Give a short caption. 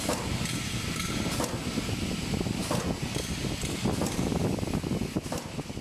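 Corn flour straw extrusion line running: a steady machine noise with irregular clicks and knocks.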